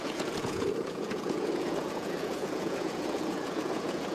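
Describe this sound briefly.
Ridable live steam Shay, a geared locomotive, running along the track, heard from close aboard: a steady mix of its running noise and wheels on the rails.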